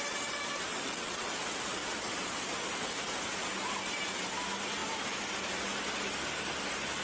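Loud, steady rush of muddy floodwater pouring across a mountain road, with a bus engine running underneath.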